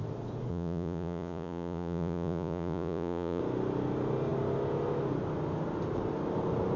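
Land Rover Discovery 4's 3.0 SDV6 twin-turbo diesel V6 heard from inside the cabin, pulling under acceleration up a hill. The engine note rises slowly, dips once just past halfway, then climbs again.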